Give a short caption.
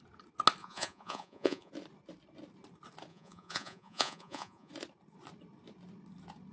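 Slate pencil being bitten and chewed close to the microphone.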